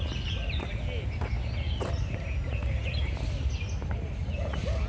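Many birds chirping and calling at once, short quick chirps overlapping throughout, over a steady low rumble.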